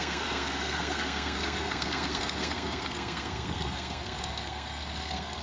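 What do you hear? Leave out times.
New Holland 3230 tractor's 42 hp diesel engine running steadily under load, driving a six-foot Shaktiman rotavator through the soil.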